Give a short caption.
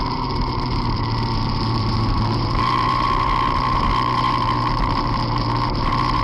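Peugeot Jetforce Compressor supercharged scooter engine running at a steady high pitch while riding.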